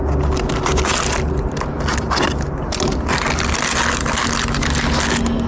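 Plastic packaging crinkling and crackling as it is handled, in irregular bursts with a few louder crackles about half a second in.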